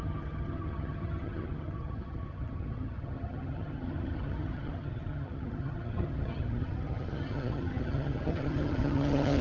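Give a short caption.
Road traffic on a city street: a steady low rumble.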